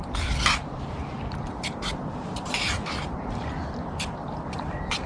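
Metal spoon stirring dehydrated ground beef, onions and peppers as they soak in hot water in a metal camp pot, with a few short, irregular scrapes of the spoon against the pot.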